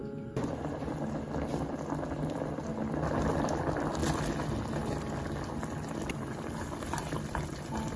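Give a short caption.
Cream sauce of fresh cream and milk simmering in a frying pan, bubbling with a dense crackle of small pops.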